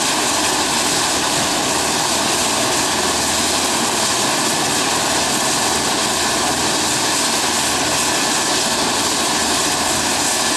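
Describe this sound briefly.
Eurocopter EC135 helicopter running on the ground with its rotor turning: a steady rotor and twin-turbine noise with a high, even whine, holding level without rising or falling.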